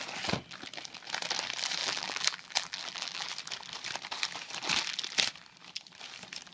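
A grey plastic postal bag crinkling and rustling as it is handled and crumpled open by hand, with sharp crackles now and then.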